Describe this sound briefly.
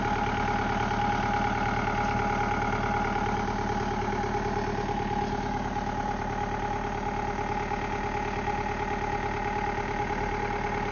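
Mahindra jeep engine idling steadily, holding an even pitch throughout.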